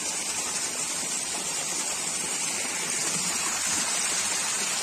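Stream water flowing with a steady, even rush.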